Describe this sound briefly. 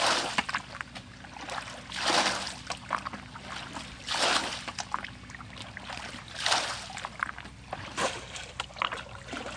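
A muddy puddle being bailed with a plastic bucket.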